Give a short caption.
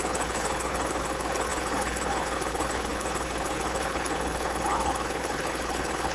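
Torpedo TD 55 tractor's diesel engine running steadily at an even, unchanging speed, heard close up from the bonnet.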